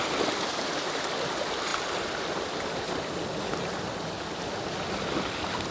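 Sea water sloshing and washing steadily, an even rush of water noise, with one faint click near the end.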